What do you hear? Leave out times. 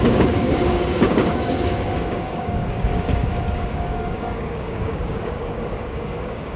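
Meitetsu electric train passing close by over the junction tracks.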